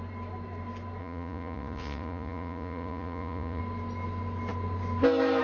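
VIA Rail F40PH-2 diesel locomotive approaching, its engine drone slowly growing louder, then a sudden loud horn blast about four and a half seconds in.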